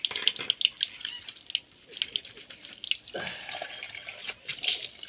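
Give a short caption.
Water from an outdoor tap running onto a concrete floor, with splashing as a man scoops water to rinse soap off his face.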